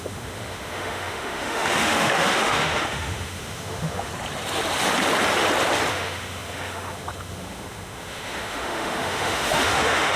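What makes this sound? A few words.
sea waves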